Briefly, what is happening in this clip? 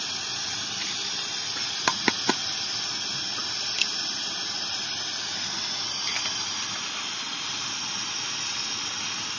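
Raw eggs tapped and cracked against the rim of a steel bowl.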